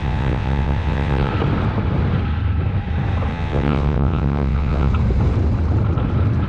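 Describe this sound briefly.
Wind rushing over the microphone of an action camera mounted on a hang glider in flight: a loud, steady rumble of airflow buffeting, heaviest in the low end.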